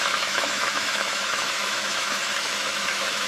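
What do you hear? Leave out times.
Kitchen knife chopping red onion on a wooden cutting board.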